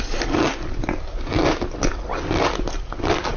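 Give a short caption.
Close-miked biting and chewing of soft, sticky frozen green barley ice balls.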